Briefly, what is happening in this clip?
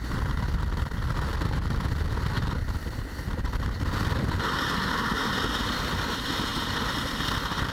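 Grady-White cabin boat running underway through choppy water: a steady engine drone mixed with wind and water rushing past the hull.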